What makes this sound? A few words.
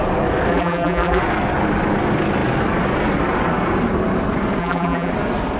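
engine noise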